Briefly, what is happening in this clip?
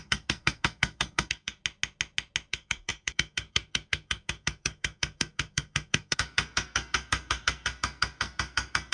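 A steel tool scratches across a kitchen knife blade, marking out the design, with a few sharp clicks.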